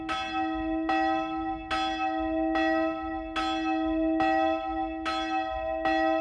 Wyspa Sobieszewska, Gdańsk, Poland - Dzwony